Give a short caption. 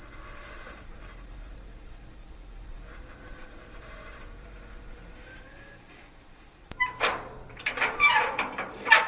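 A pickup engine runs low under metal-on-metal clanking from a gooseneck trailer hitch and steel stock trailer being coupled.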